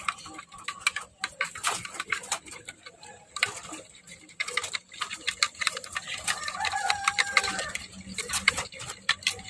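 Metal spoon stirring soaked bird feed in a small plastic cup of water, clinking and tapping against the sides in quick, irregular taps.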